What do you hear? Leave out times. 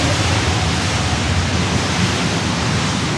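Steady rushing wind and water noise with a low rumble underneath: a motor launch running through choppy, wind-whipped river water.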